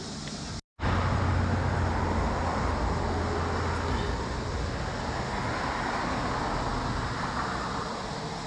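Road traffic: a car passing close, loud just after a split-second dropout about a second in, its low rumble and tyre noise then fading away over several seconds.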